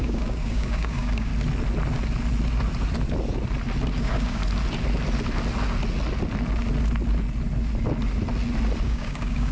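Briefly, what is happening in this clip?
Steady, loud rushing noise with heavy wind buffeting on the microphone, as from a camera moving fast through the air.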